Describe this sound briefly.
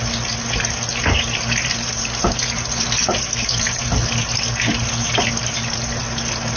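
Wooden spoon stirring a thick cream sauce in a stainless steel pot.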